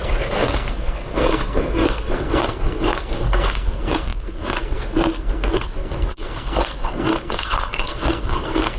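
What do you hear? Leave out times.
Close-miked biting, crunching and chewing of a dry, crumbly green block eaten off chopsticks: a dense run of crisp crackles throughout.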